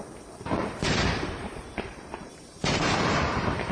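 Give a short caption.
Perfect Round P5409 nine-shot fireworks cake firing aerial shells one after another.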